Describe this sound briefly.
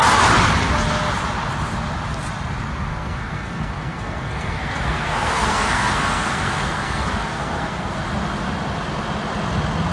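Road traffic passing.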